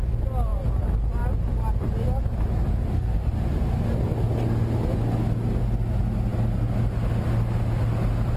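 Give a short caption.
Single-engine propeller plane droning steadily from inside the cabin, with wind rushing through the open jump door.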